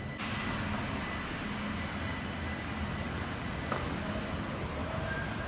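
Stadler Citylink tram-train running along street track toward the microphone, a steady low rumble. The sound changes abruptly about half a second in, and faint high whining tones fade out soon after.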